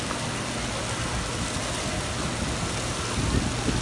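CNR Changchun EMU-B electric trains running along the elevated viaduct, a steady low running noise mixed with city traffic, swelling louder about three seconds in.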